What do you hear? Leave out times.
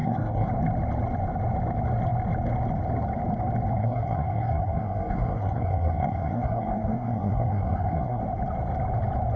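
Underwater ambience recorded by a submerged camera: a steady low drone.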